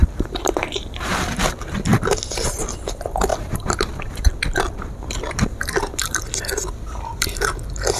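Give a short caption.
A person biting and chewing crispy-battered fried chicken, close up: a dense run of crackling crunches from the crust breaking between the teeth, with one louder crunch late on.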